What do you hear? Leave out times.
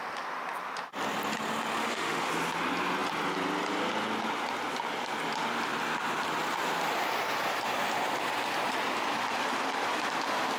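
An Irish cob's hooves clip-clopping on a tarmac road over the noise of a passing vehicle.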